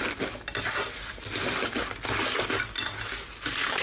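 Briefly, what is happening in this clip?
Slime being squeezed and kneaded by hand: dense wet crackling and popping.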